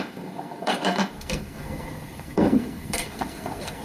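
Glass saucepan lids with steel rims being set onto stainless steel pots: a handful of separate clinks and clatters, the loudest about two seconds in.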